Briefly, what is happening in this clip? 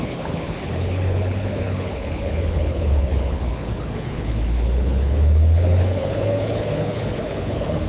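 City street traffic.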